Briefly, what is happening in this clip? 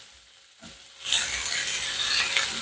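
Chopped garlic, onion, ginger and tomato sizzling in oil in a non-stick frying pan, stirred with a wooden spatula.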